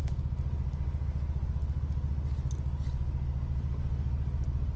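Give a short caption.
Ford Bronco driving slowly on an off-road trail.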